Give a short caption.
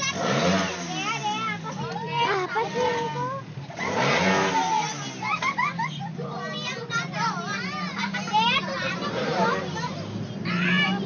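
Children's chatter and calls filling a crowded moving bus, over the steady drone of the bus engine, which glides up and down in pitch a few times as it changes speed.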